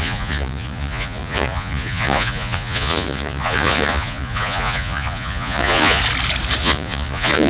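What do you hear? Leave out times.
Rubber boots wading and kicking through shallow creek water.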